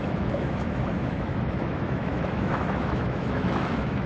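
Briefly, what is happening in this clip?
Steady low rumble of a passing general cargo ship, mixed with wind noise on the microphone.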